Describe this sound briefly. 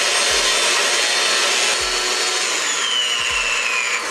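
Electric hand mixer running steadily, its beaters churning butter and sugar in a glass bowl to cream them.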